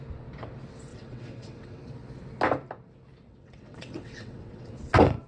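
Two sharp clattering knocks of utensils against dishes, about two and a half seconds apart, the second the louder, over a faint steady hum.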